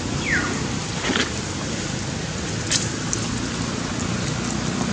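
Steady outdoor background hiss with a short, high, falling chirp about half a second in and a few faint clicks.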